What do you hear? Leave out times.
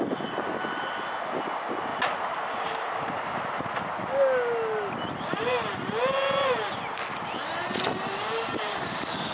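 Electric ducted fans of an RC A-10 model jet running steadily as it flies in and lands, heard as an even rushing whine.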